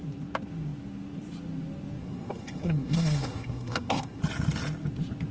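A few sharp clicks and knocks of equipment being handled, with two short rustling noises in the middle, over a steady low hum.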